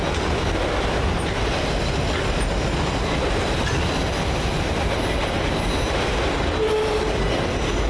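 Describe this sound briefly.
Autorack freight cars of a CSX train rolling past: a steady rumble and clatter of steel wheels on rail.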